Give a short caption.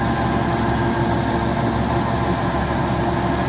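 Tractor engine running steadily while it drives a PTO-powered wheat straw chopper (bhusa machine) that picks up stubble and blows chopped straw into a trailer, the engine and machine humming together.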